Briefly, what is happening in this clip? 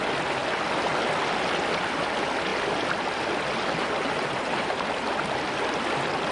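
Shallow mountain stream rushing and splashing over rocks in small cascades, a steady, dense water noise.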